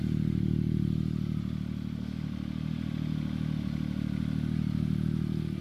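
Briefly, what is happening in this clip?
A 2007 Triumph Tiger 1050's three-cylinder engine idling steadily.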